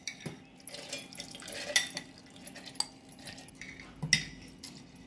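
A metal spoon clinking against a glass bowl and a steel mixer-grinder jar as soaked jowar (sorghum) grains are scooped and tipped into the jar, with a soft wet rustle of grains between several sharp clinks.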